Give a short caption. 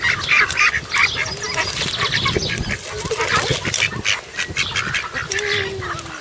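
Mallard ducks quacking and calling as they crowd round people for food.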